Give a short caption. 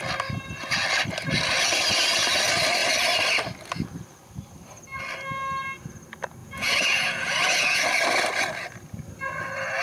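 Electric motors and gearing of a radio-controlled model tipper truck and its loading machinery whining in several bursts.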